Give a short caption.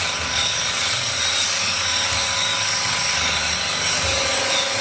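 Hydraulic power pack running: a 5 hp electric motor driving a 6 cc gear pump, with a steady loud mechanical whir and hiss.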